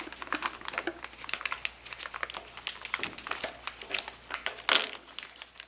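Thin plastic bag crinkling as it is stretched and pressed over a fuel tank opening, with irregular crackles throughout and one louder crackle near the end.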